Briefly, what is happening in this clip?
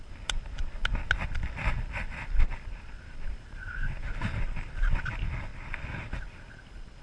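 Rubbing, knocking and wind noise from a chest-harness-mounted GoPro as the wearer moves.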